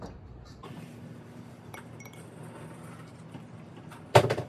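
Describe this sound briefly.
Light clicks and clinks of chicken eggs being handled and dipped into a glass measuring cup of water.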